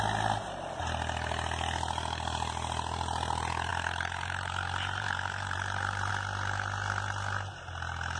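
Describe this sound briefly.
Diesel engine of a Fiat 450 (U445) tractor running under load while pulling a plough through grassy ground.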